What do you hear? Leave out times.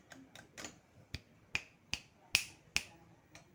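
Soft, irregular clicking and tapping from fingers at the bars of a bamboo bird cage.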